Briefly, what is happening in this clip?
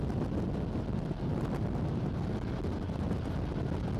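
Steady rush of wind on the microphone held out of a moving passenger train's window, over the low running rumble of the carriages on the rails.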